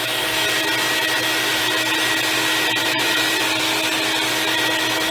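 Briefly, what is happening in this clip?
Vacuum cleaner running steadily as its hose nozzle sucks hair clippings off a sink: an even rush of air with a constant high whine.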